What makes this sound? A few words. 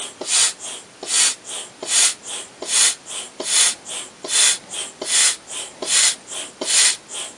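foot pump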